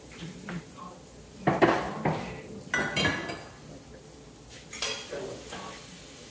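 Dishes and cutlery clattering and clinking as they are handled, in several separate bursts with short ringing, the loudest about one and a half seconds in.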